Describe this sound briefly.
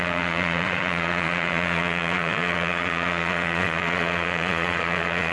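LiuGong B160C crawler bulldozer's diesel engine running steadily under load as it pushes soil with its blade. The sound gradually fades as the dozer moves away.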